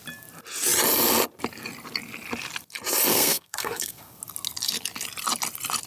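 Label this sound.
eating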